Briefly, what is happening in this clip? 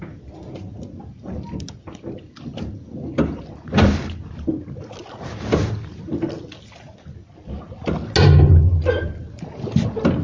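A small boat being rowed.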